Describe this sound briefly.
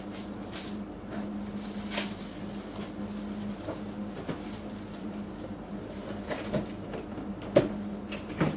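Cardboard boxes and snack packets being handled and stacked: scattered light knocks, clicks and rustles, over a steady low hum.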